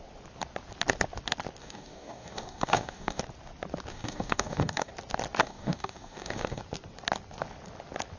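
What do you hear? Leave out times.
Shaving cream foam squished and worked close to the microphone, giving irregular soft crackles and pops.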